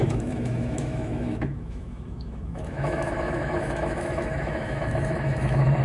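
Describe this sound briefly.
Cricut Maker 3 cutting machine loading and measuring its cutting mat: the motor-driven rollers whir as they feed the mat in and back out, in several runs separated by short pauses.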